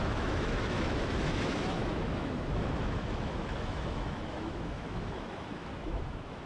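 Ocean surf washing and wind rushing across the microphone, loudest for the first two seconds and then easing off.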